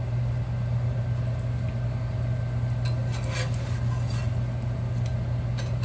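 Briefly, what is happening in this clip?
Metal spatula scraping and clicking against a cast iron pan as a dosa is loosened and flipped.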